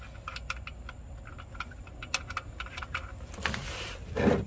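Light, irregular clicks and taps as the oil drain plug is spun out of the oil pan by hand, with a louder, fuller noise near the end.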